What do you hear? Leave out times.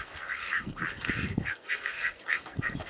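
Domestic ducks and geese calling.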